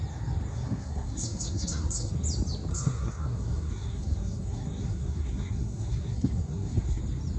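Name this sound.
bird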